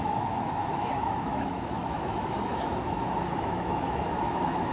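Cabin noise of a Kawasaki C151 metro train running: a steady rumble of wheels and running gear on the rails with a constant higher hum just under it, no change in pace.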